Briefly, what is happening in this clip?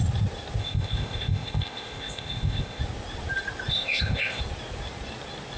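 Outdoor ambience: wind buffeting the microphone in uneven low gusts.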